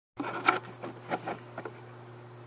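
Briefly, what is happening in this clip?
A few light clicks and taps of hands handling things over a steady low electrical hum.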